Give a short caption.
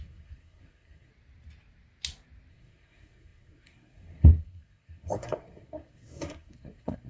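Metal parts of an Assa Twin Exclusive lock cylinder clicking and clinking as they are handled and fitted together during reassembly. Scattered sharp clicks.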